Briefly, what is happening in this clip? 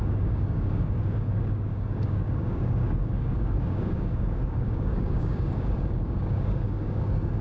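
Car driving along: a steady low engine hum and road noise from the tyres.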